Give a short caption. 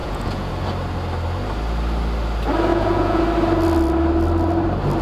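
The engine and drivetrain of an Oreion Reeper Apex Sport UTV (1100cc) running while it pushes snow with a 6 ft blade.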